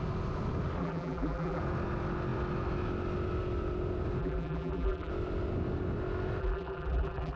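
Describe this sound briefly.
Motorcycle engine running steadily at cruising speed, under a dense rush of wind and road noise.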